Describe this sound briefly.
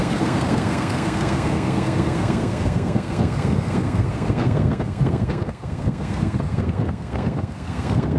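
Wind buffeting the microphone in a steady, loud rush, over choppy water and the wake of a Sea Ray 280 Sundancer cabin cruiser motoring past, its engines faintly audible beneath.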